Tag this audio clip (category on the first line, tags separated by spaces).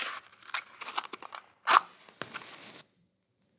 Sound effects > Objects / House appliances
open prender fire match encender